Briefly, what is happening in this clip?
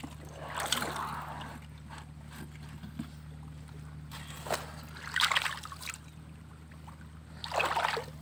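Water trickling and sloshing off a gold pan into a small basin, with a few short splashes as the pan is rinsed by hand.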